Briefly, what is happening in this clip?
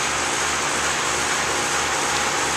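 Old Lennox air-conditioner condenser unit running: its fan makes a steady whoosh over a low, evenly pulsing hum.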